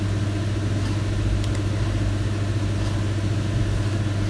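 Gram-flour batter dropping through a perforated ladle into hot oil and frying as boondi, a steady sizzle over a constant low hum.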